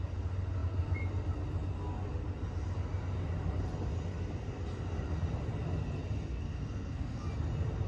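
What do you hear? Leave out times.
Amtrak Superliner bilevel passenger cars rolling steadily past, their wheels rumbling and clattering on the rails, with a few short wheel squeals.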